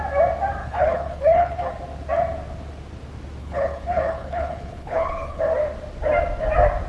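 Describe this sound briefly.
Rabbit-hunting dogs baying on the trail of a rabbit.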